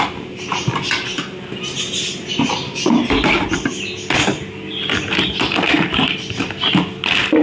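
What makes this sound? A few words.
plastic containers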